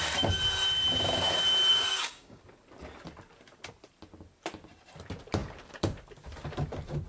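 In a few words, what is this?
drill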